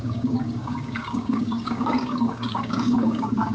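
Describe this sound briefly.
Water splashing and sloshing in a basin as hands rub and turn over raw long-jawed mackerel to wash them.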